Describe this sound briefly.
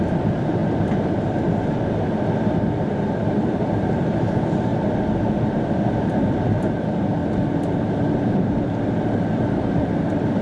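Chiba Urban Monorail Urban Flyer 0 series suspended monorail running at speed, heard inside the car: a steady rumble from its rubber-tyred bogies in the overhead beam with a faint motor whine.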